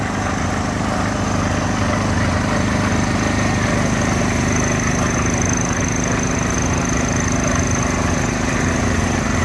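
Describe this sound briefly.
Construction machinery engine running steadily.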